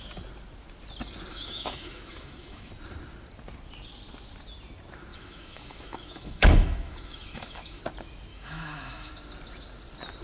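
A Volkswagen hatchback's tailgate is slammed shut once, a single loud thunk about two-thirds of the way through. A bird chirps over and over in short rising notes, about three a second.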